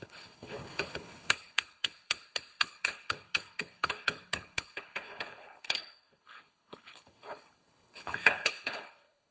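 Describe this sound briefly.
Ball-peen hammer tapping a steel hinge pin into a spring-loaded mower stop-bar housing.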